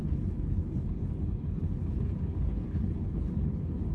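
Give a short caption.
Airbus airliner's jet engines at takeoff thrust, heard from inside the cabin: a steady, deep, even noise with runway rumble through the takeoff run, continuing unchanged as the aircraft lifts off and climbs.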